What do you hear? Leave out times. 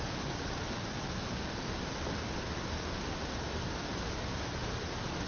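Steady rush of running water, an even hiss that holds without pause or change.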